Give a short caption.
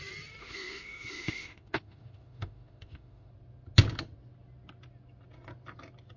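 Small plastic parts of a Redmi 10C smartphone being pried apart.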